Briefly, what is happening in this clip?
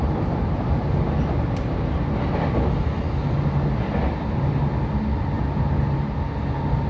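Running sound inside a JR Kyushu 811 series electric train's motor car at speed: a steady rumble of wheels on rail and traction motors, with faint scattered clicks.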